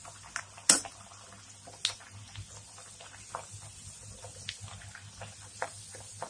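Poori deep-frying in hot oil in a wok, the oil crackling in scattered small pops while it is pressed under a slotted spoon. There is a sharp click about a second in and another about two seconds in.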